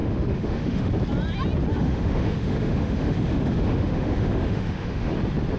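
Steady wind buffeting the camera microphone with a low rumble, over the wash of small breaking ocean waves on the beach.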